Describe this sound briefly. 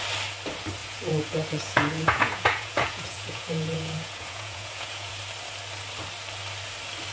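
Chicken strips frying in sunflower oil in a stainless steel pan.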